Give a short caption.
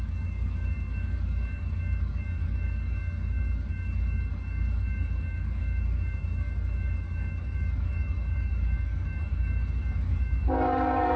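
Freight train rumbling low and steady.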